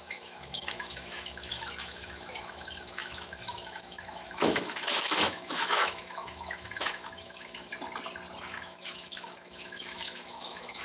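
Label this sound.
spray can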